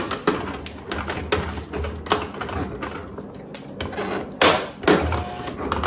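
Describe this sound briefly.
Domestic electric sewing machine stitching through layers of coat fabric.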